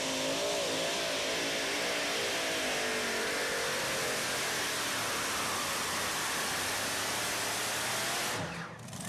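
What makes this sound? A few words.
tractor engine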